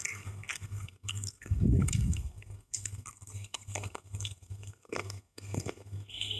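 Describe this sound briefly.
Slate pencils being bitten and chewed close to the microphone.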